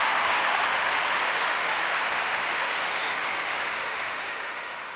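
Crowd applause, a dense even clapping that slowly fades away over the last couple of seconds.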